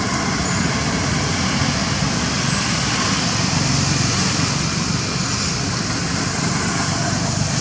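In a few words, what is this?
ambient noise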